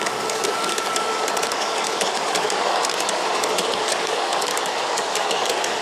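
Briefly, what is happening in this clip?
LGB garden-scale model train rolling past on its track, the wheels clicking quickly and unevenly over the rail joints.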